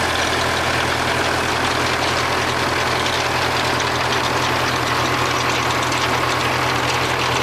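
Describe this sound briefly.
Nuffield tractor engine running steadily as it pulls a potato lifter along a drill, lifting the crop.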